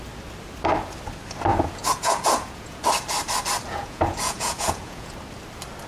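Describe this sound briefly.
Cylinder bore of a brake caliper being scrubbed clean by hand, to clean the bore before new seals go in.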